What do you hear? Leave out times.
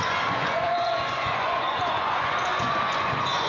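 Din of a crowded indoor volleyball tournament hall: many indistinct overlapping voices of players and spectators, with volleyballs being hit and bouncing on the court floor.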